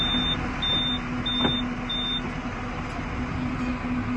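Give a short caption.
Hong Kong sixth-generation teak-bodied double-deck electric tram running on street track, heard from the rear of the car.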